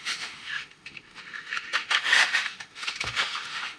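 Hand rummaging through a plastic case of screwdriver bits and small tools: scraping and small clicks in several bursts.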